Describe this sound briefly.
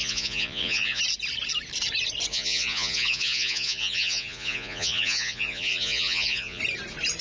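A flock of budgerigars chattering and warbling without a break: many fast, high chirps running over one another.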